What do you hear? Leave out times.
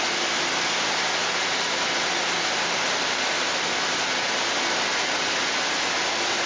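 Rokumon sightseeing train, a converted 115-series electric train, standing at the platform with its equipment running: a steady hiss with a faint low hum that comes and goes.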